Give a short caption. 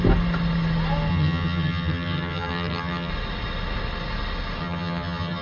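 A vehicle idling with a steady low rumble and hum.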